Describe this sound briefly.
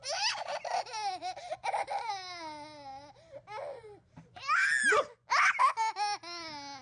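A toddler laughing in repeated fits of high-pitched giggles.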